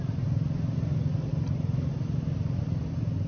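Steady low rumble of a running engine, unchanging throughout, with a few faint clicks.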